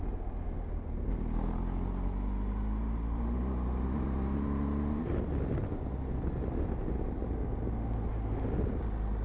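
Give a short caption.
BMW GS adventure motorcycle's engine running under way with wind rush.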